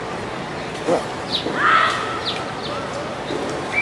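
Outdoor background hiss with a few short, high chirps from small birds in the middle, and a brief distant call or voice around the same time.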